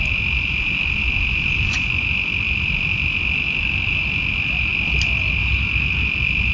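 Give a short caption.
Steady, high-pitched chorus of crickets.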